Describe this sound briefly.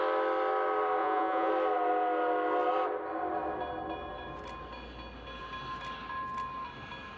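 A 4-4-0 steam locomotive's Reading six-chime whistle blowing the grade-crossing signal: two long blasts, a short one and a long one, each sliding up to pitch as it opens. After the last blast the train rumbles through the crossing while the crossing signal's bell rings steadily.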